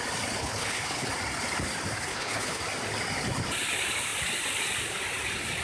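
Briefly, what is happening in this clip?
Lake water pouring over the concrete overflow edges of a dam into a square drop shaft, a steady rushing spill.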